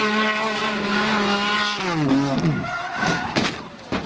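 Race car engine running at high revs, its pitch dropping steeply about one and a half seconds in as the car skids, then several heavy crashing impacts as it hits the roadside wall over the following two seconds.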